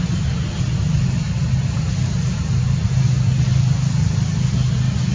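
Steady low engine hum, like a motor vehicle idling, with a faint hiss above it.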